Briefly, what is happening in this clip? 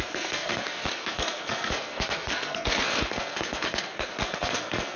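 Fireworks and firecrackers going off in a dense, continuous stream of sharp pops and crackling bangs, with no pause.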